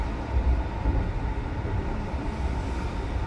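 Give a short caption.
Type R tram running on rails, heard from inside the car: a low rumble of wheels on track under a steady electric whine.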